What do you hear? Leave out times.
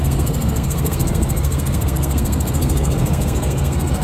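Robinson R44 Raven II helicopter in flight, heard from inside the cabin: the steady, loud drone of its piston engine and rotors, unchanging throughout.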